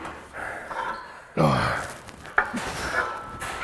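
A weightlifter breathing hard after a set on a chest press machine, with one loud voiced exhale about one and a half seconds in that falls in pitch.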